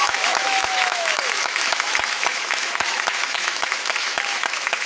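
Audience applauding, a dense patter of many hands clapping, with a single voice calling out over it in the first second or so.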